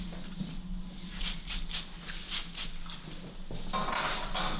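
Light clicks and taps of hairdressing tools being handled, with a short hiss about four seconds in, over a low steady hum.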